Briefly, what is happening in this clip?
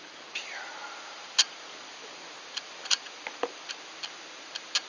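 About nine faint, irregular sharp clicks and taps as a plastic ladle pours shampoo foam over a wet dog's back.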